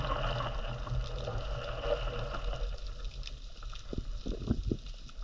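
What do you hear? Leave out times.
Underwater ambience picked up by a camera housing on a speargun.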